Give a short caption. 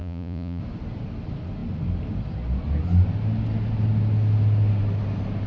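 Class 142 Pacer diesel railbus heard from inside the saloon while running: a steady low drone from the underfloor diesel engine under the rumble of the wheels on the track.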